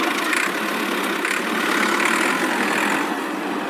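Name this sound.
engine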